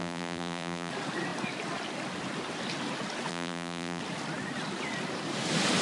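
Swollen river in flood rushing steadily, with a few faint short high chirps over it. The rushing gets much louder and brighter about a second before the end, as the rapids come close.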